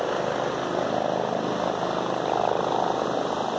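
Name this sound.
helicopter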